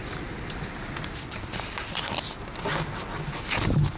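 Paper rustling with small clicks and scrapes at the lectern microphone, then one heavy thump near the end.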